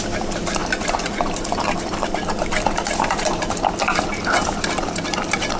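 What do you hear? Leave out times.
Dog licking and nosing at an open tin can of wet cat food held up to its mouth, a scattered run of small wet clicks and smacks against the can.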